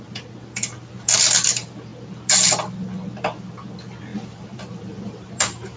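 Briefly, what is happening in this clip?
Socket ratchet wrench clicking in short strokes as bolts at an e-bike's handlebar are tightened.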